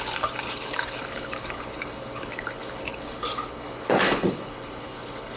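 A single sharp knock about three and a half seconds in, over faint scattered small ticks.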